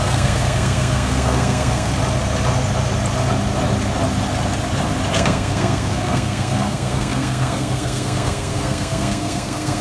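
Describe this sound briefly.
Massey Ferguson 385's four-cylinder diesel engine running steadily under load, driving a wheat straw chopper through its PTO, with the chopper machine running.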